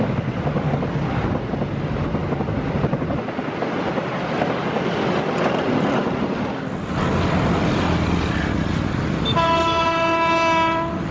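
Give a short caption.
Train running with continuous wheel and track noise.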